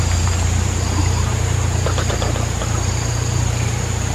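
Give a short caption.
A steady low drone like a distant engine running.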